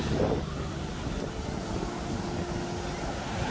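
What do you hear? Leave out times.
Rough surf breaking and washing up onto a sandy beach: a steady rushing wash of waves, with wind buffeting the microphone.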